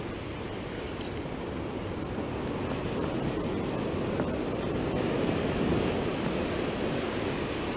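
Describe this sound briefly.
Ocean surf breaking and washing up the sand around the listener, a steady rush that swells and eases.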